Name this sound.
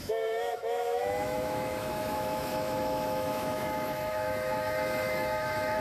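steam whistle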